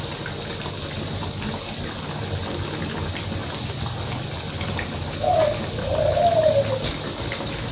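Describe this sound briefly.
Oil sizzling steadily as battered breadfruit slices deep-fry in a wok.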